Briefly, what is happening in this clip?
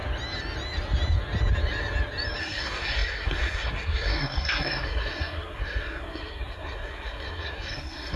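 A flock of birds calling.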